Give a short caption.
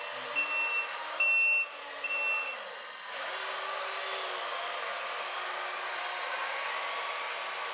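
LESU AT60H 1/16 RC articulated dump truck driving.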